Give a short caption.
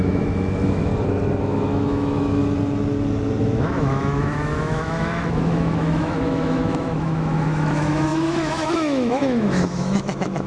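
Kawasaki Z750's inline-four engine heard on board while riding, climbing in pitch again and again as it accelerates through the gears, over steady wind rush.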